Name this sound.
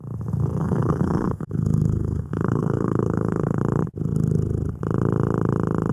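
cat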